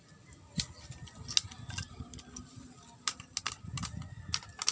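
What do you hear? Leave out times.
Handling noise on a hand-held phone's microphone.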